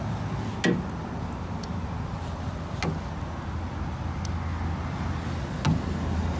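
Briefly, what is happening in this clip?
The probe of a handheld paint-thickness gauge tapping against a pickup's painted body panels.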